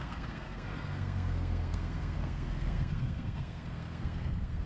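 Motor vehicle traffic on a city street: a low engine rumble swells about a second in and eases off near the end.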